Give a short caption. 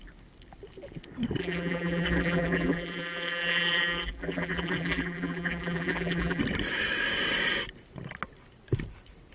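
Scuba diver breathing through a regulator underwater.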